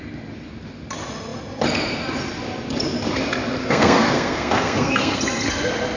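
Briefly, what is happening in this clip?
Badminton rally.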